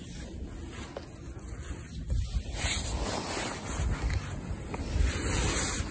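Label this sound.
handling noise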